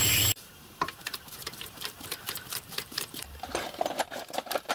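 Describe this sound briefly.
Metal lathe running while drilling and turning a brass bush, with a steady motor hum under a high cutting hiss and squeal.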